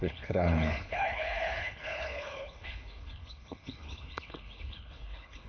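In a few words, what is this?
rooster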